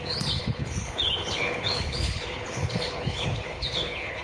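Small birds chirping in short, high calls scattered throughout, over an uneven low background rumble.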